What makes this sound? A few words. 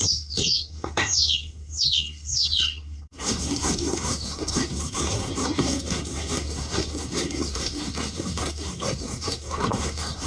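chick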